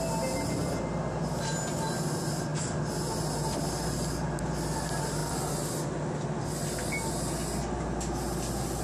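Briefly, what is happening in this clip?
Osaka Municipal Subway 66 series electric train pulling away from a station and running along the line, heard from the cab: steady motor and wheel-on-rail noise.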